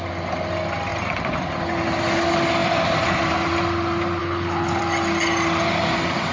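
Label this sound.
track loader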